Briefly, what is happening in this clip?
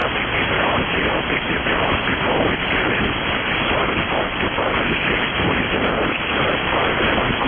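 Six-metre single-sideband receiver audio during an aurora opening: a steady, rough hiss of auroral noise and aurora-smeared signals, cut off sharply at the top by the receive filter.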